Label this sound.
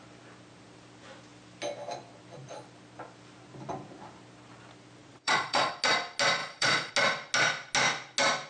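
hammer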